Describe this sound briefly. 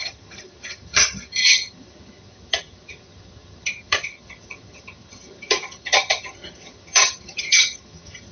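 Screwdriver working on a small metal wire mold box: a scatter of light clicks, ticks and scrapes.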